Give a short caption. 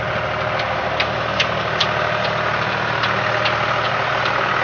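John Deere 5055D tractor's three-cylinder diesel engine running steadily, driving a six-foot heavy-duty rotary tiller.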